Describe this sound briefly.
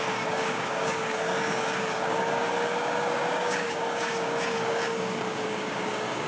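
Hoover WindTunnel upright vacuum cleaner running on a shag carpet, a steady motor whine over the rush of air.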